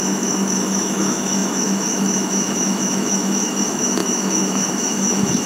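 Crickets chirring in a steady, unbroken high trill, with a faint low hum underneath.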